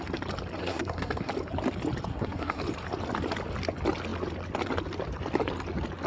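Small waves of the Dead Sea lapping and gurgling against a salt-crusted shore, a busy patter of little splashes and trickles with a steady low rumble beneath.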